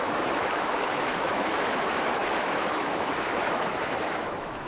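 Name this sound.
ocean waves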